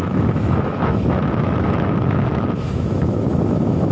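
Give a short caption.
HOWO truck's diesel engine running steadily, a low rumble heard from inside the cab.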